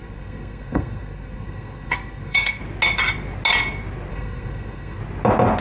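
Metal spoon clinking against a ceramic plate four times in quick succession as chicken mince is scraped off it, each clink ringing briefly. Near the end come two duller knocks as the spoon works the mince in a non-stick frying pan.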